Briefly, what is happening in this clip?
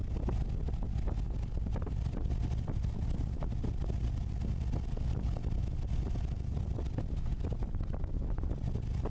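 Motorcycle riding along at steady speed: the engine runs under a loud, constant low rumble of wind buffeting the bike-mounted microphone.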